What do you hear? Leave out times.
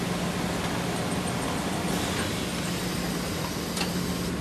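Automated paper-cutting line, a Perfecta 168 guillotine with a Baumann BASA 7 handling system, running: a steady machine hum with scattered sharp knocks and clunks.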